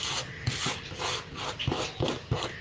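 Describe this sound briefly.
Paper rustling and rubbing as hands handle and smooth a printed paper photo flat on white paper over cardboard.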